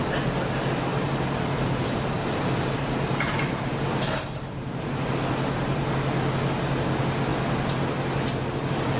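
Steady roar with a low hum from the glassblowing hot shop's fans and equipment. Over it come a few light clinks of steel hand tools on the glass goblet at the bench, the clearest about four seconds in.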